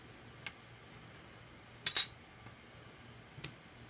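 A few light taps and clicks of hands and tools against a craft work surface while polymer clay is handled, the loudest a quick double tap about two seconds in, with quiet between.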